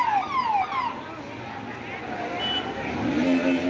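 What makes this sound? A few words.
siren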